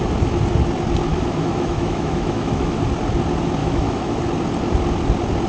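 Steady low background rumble with a faint constant hum.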